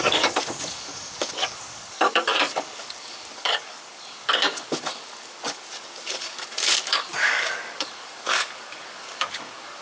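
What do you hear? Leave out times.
Irregular metallic clicks and clinks of a long ratchet and wrenches working the screw of a ball joint press on a truck's upper control arm.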